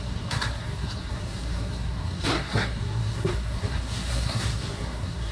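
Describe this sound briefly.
Steady low outdoor rumble, with a few sharp knocks.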